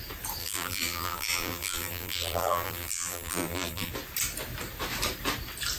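Close-up eating sounds: chewing and lip-smacking in short, irregular clicks, with a sip from a mug.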